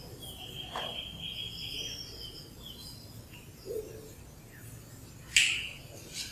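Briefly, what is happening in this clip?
Chalk writing on a blackboard.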